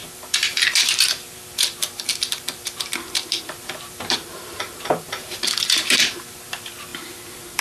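Box cutter slicing and scraping along the plastic insulation of a two-prong extension cord on a tabletop, to split its two wires apart: irregular clicks and short scratchy strokes, loudest about a second in and again around six seconds.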